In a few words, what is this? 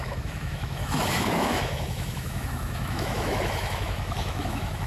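waves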